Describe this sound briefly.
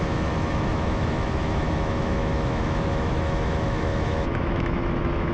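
Motorcycle engines running at speed in a drag race, with wind rushing over the microphone.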